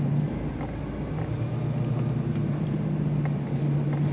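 Truck's diesel engine running as a steady low drone, heard from inside the cab while the lorry drives slowly.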